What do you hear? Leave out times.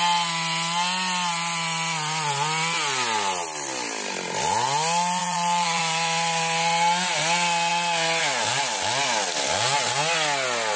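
Two-stroke chainsaw cutting into a tree trunk at full throttle, its revs dipping and rising again several times.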